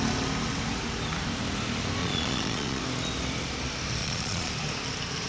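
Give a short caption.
A motor vehicle's engine running under a steady rush of noise.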